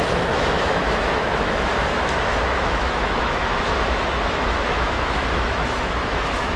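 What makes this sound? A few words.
train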